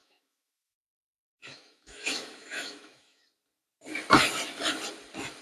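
A spoon stirring browned minced meat in a frying pan: several short scraping strokes, starting a little under one and a half seconds in, with a few light knocks against the pan.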